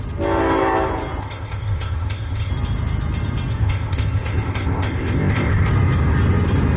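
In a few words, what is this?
train horn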